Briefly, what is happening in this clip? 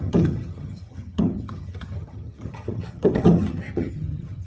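A few short knocks and scuffs from puppies moving on a small chain-hung wooden bridge, its boards shifting under their paws.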